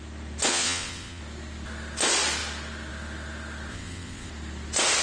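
Improvised PVC compressed-air gun firing three times, each a sharp blast that dies away in about half a second, over a steady low hum.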